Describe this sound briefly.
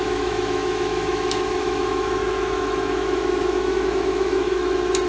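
Steady whirring drone of running Bitmain AntMiner ASIC miners' cooling fans.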